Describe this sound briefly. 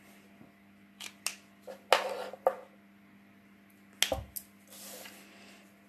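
Plastic paint markers being handled on a table: a marker capped and set down, another picked up, giving a handful of sharp plastic clicks and knocks.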